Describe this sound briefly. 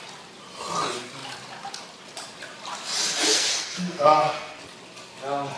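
Water sloshing and splashing in a small pool around people sitting in it.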